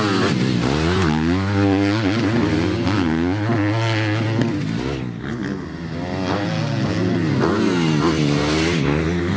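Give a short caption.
Factory Yamaha four-stroke motocross bikes revving hard, the engine note climbing and dropping again and again as the throttle is opened and chopped.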